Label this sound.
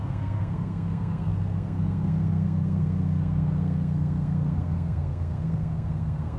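racing car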